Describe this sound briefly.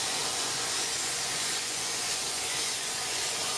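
LMS Jubilee class steam locomotive 45596 "Bahamas" releasing steam in a loud, steady hiss.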